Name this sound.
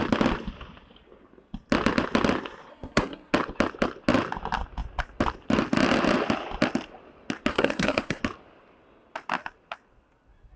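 fireworks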